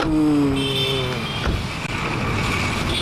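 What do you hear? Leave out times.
Car and road traffic running steadily.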